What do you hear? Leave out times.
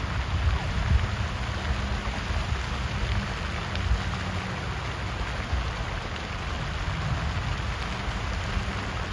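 Pond fountain's water jet falling back onto the water: a steady splashing hiss, with an uneven low rumble beneath it.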